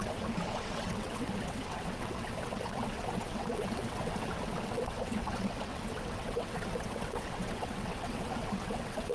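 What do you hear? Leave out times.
Shallow, rocky creek below Munising Falls gurgling and babbling steadily over stones.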